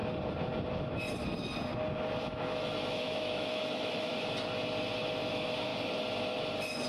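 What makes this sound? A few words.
band saw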